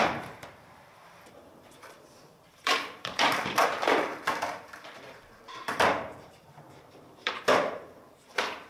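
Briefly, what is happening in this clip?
Skateboard tricks on a hard indoor floor.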